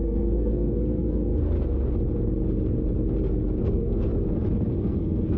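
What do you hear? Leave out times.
Side-by-side UTV engine running steadily while the machine drives along a dirt trail, with frequent sharp clicks and knocks over the drone.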